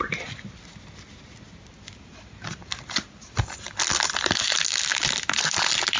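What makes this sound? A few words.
card pack wrapper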